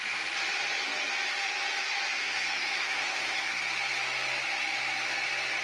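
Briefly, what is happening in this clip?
Handheld angle grinder running steadily against a concrete floor, with a whining tone over grinding noise.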